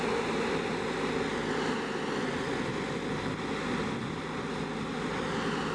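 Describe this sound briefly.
JCB 3DX backhoe loader's diesel engine running steadily under load as the front bucket pushes and levels soil.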